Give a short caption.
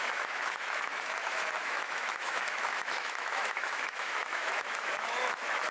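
Concert audience applauding, dense continuous clapping that holds steady throughout.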